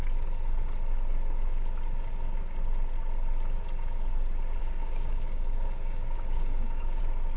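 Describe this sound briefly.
Water lapping and sloshing against a small fishing boat's hull, over a steady low rumble and a faint steady whine.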